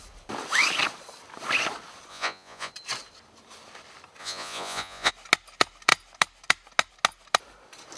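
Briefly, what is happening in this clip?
Canvas tent being pitched: quick runs of sharp knocks and clicks from metal tent poles and gear.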